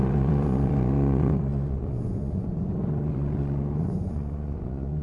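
Harley-Davidson motorcycle engine running at road speed under way, with wind and road noise. About a second in, the engine note softens and gets a little quieter.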